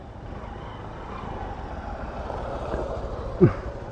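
Motorcycle engine running as a bike is ridden over a rough dirt track, growing gradually louder, with a brief falling-pitched sound near the end.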